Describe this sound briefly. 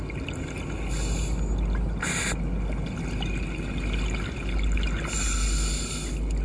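Underwater sound of a scuba diver breathing through a regulator.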